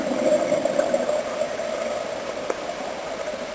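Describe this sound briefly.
Underwater sound picked up by a camera in its waterproof housing.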